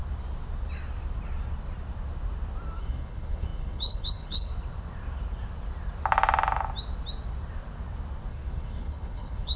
Kwartelpad, Den Haag, Nederland - Great Spotted Woodpecker
The sound of a Great Spotted Woodpecker.